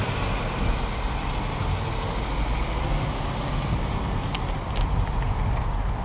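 Subaru XV driving slowly in a curve: a steady low rumble of engine and tyres, with a couple of faint clicks about two-thirds of the way through.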